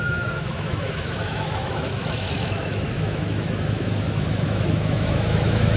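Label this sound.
ambient noise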